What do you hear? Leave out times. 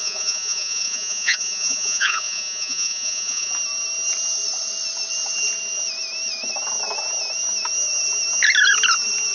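Electric manicure drill with a green-band carbide cutter running with a steady high whine that wavers slightly in pitch, with irregular short scratchy grinding strokes as the bit files old gel polish off fingernails.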